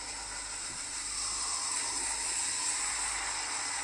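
Storm at sea: a loud, steady rush of wind and rough, breaking waves.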